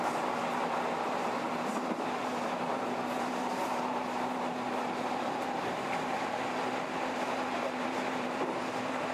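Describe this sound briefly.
Keihan 3000 series electric train running between stations, heard from inside the car.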